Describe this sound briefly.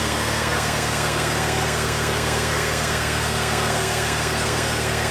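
A 2009 Chevrolet Malibu Hybrid's 2.4-litre four-cylinder engine running steadily at fast idle.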